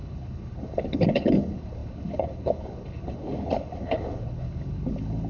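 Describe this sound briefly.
Footsteps squelching and sucking in deep, soft tidal mud, with wet splats and knocks.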